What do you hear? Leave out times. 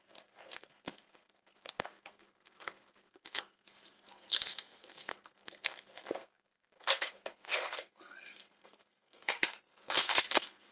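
Scissors cutting open a plastic-wrapped parcel, with tearing and crinkling of the plastic wrapping in irregular bursts.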